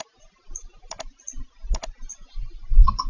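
Computer mouse clicking while edges are picked and a fillet is confirmed in CAD software: a handful of short, sharp clicks, some in quick pairs, with faint low thumps beneath.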